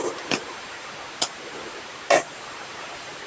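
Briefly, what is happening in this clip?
About eight sharp clicks and clacks at irregular intervals, from tools and 18650 lithium-ion cells being handled while a battery pack is taken apart.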